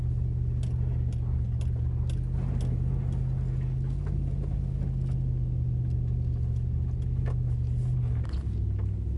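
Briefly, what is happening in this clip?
First-generation Toyota Tundra pickup on studded tyres driving slowly, heard from inside the cab.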